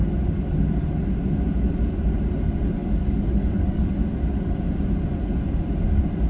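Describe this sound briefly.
Boeing 737-900 cabin noise from its CFM56 jet engines, heard from inside the cabin while the airliner rolls on the runway before takeoff. It is a steady deep rumble with faint steady hum tones above it, and it neither rises nor falls.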